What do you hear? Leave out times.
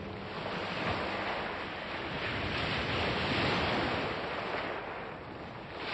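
Surf.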